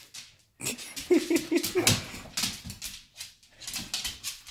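Two dogs tussling in play on a hardwood floor: claws clicking and scrabbling on the boards, with a short, broken whining vocalization from one of the dogs about one and a half seconds in.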